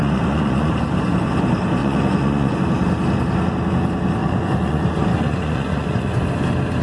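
Truck's engine and road noise heard from inside the cab while driving, a steady low rumble.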